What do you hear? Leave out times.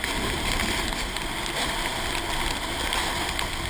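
Wind rushing over the camera microphone and a snowboard's edges scraping the snow while riding downhill.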